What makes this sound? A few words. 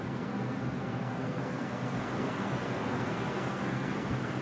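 subway train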